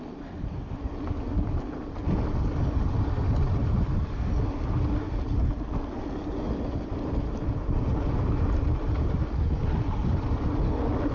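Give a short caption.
A mountain bike riding down a gravel and dirt trail: continuous rumble and rattle of tyres and frame, with wind on the microphone.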